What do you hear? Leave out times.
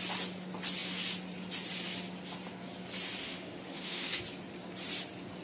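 Soft grass broom sweeping a rough concrete floor.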